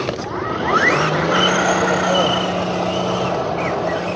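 Electric motor and gearbox of a radio-controlled off-road car whining, with a quick rising whine about a second in as it spins up, then running at a steady pitch.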